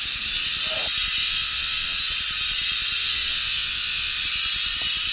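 Small toy quadcopter's four propellers and motors whirring steadily in a hover, a high, even, hiss-like whine.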